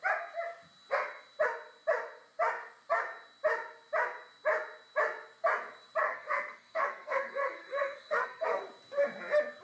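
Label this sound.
dog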